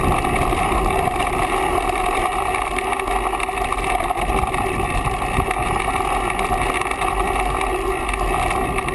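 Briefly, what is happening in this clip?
Mountain bike rolling fast along a dirt singletrack: a steady, loud rush of wind and tyre noise, with scattered knocks and rattles from bumps in the trail.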